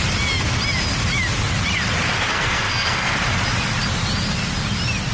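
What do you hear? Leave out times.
Gulls calling in quick, short, high cries over the steady wash of ocean surf.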